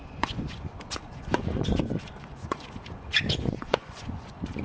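Tennis rally on a hard court: a series of sharp pops from the ball being struck by rackets and bouncing on the court, the loudest about three and a half seconds in, with players' quick footsteps in between.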